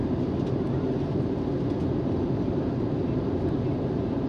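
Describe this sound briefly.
Steady cabin noise of an Airbus A321 airliner in flight, a low, even rush of engines and airflow heard from inside the passenger cabin.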